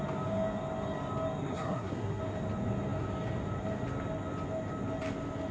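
A train running through the railway station: a steady rumble with a steady humming whine over it.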